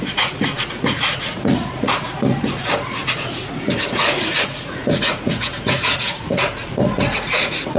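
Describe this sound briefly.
Marker pen writing on paper: a fast, uneven run of short scratchy strokes, one for each stroke of the handwriting, faint.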